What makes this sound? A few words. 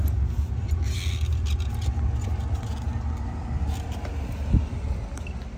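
hose fitting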